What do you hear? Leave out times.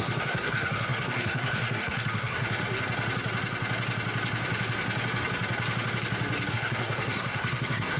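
A small engine running steadily at idle, an even low hum.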